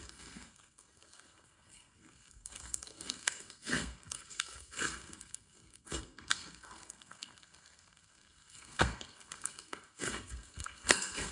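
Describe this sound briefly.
Hands squishing, stretching and pressing a large mass of glossy slime mixed with clay and glitter, making irregular sticky clicks, crackles and pops in bunches.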